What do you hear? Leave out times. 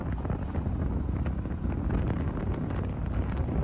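Motorcycle riding along a road: a steady low engine rumble mixed with heavy wind buffeting on the microphone.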